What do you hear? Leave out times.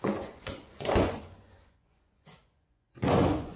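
Cardboard packaging scraping and rustling, with irregular knocks and clicks, as an RC car is worked out of its cardboard box insert and set down on a table.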